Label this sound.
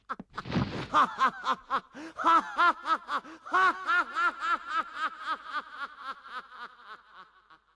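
laughter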